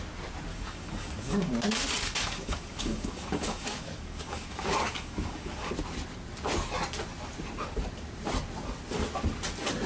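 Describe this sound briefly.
Olde English Bulldogge making dog noises while playing roughly.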